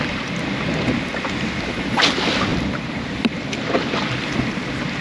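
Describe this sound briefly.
Wind buffeting the microphone, a steady low rumble.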